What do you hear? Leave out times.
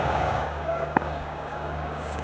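Steady stadium crowd noise.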